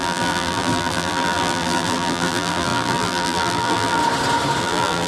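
Coffee fruit peeling machines and a vibrating mesh screen running together: a steady, even mechanical noise with a constant high hum through it.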